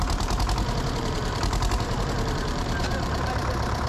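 Old agricultural tractor engine idling steadily, with an even, rapid firing beat.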